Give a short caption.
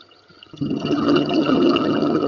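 Underwater water noise heard through a submerged camera.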